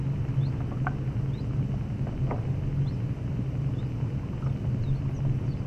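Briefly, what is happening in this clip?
Steady low hum of a ship's engine running.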